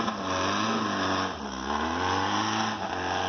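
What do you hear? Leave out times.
A Volkswagen-powered rail buggy's engine revving up and down over and over as it works up a steep dirt hill climb.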